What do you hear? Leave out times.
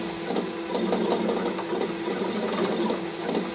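Stepper motors of a homemade 3 W blue-diode laser engraver driving the laser head in quick back-and-forth raster passes while it engraves an image. The result is a choppy, rapidly stop-start whir with a thin high whine over it.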